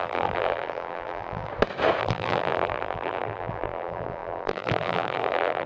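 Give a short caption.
Mad Ox Death Spiral 9-shot consumer fireworks cake firing.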